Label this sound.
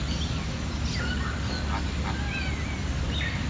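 flamingo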